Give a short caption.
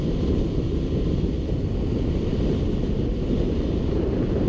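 Speed boat under way at speed: its engine and hull noise on the water are mixed with heavy wind buffeting on the microphone, in a steady low rush.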